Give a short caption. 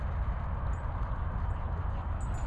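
Wind rumbling on the microphone, with a patter of soft thuds of feet running on grass.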